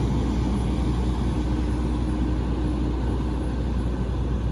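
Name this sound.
fire engine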